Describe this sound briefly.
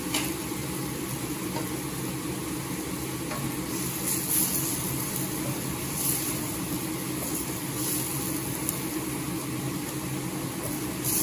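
Steady low rumble and bubbling of chicken pieces boiling hard in water in a stainless steel pan on a gas burner.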